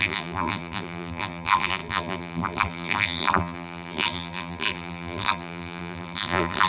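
A night insect chorus, a steady high chirring, with many irregular sharp clicks and knocks throughout.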